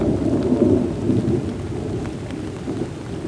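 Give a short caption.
Thunder rumbling in a thunderstorm with steady rain falling.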